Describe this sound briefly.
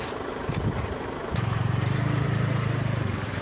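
Outdoor field sound.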